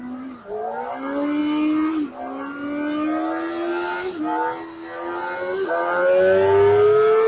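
Kawasaki ZX-25R's 249 cc inline-four engine revving hard as it is run up through the gears on a dyno. The high engine note climbs steadily, dipping briefly four times at the upshifts.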